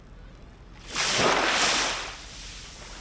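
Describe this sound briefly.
Small waves washing up a flat sandy shore over a steady low rumble.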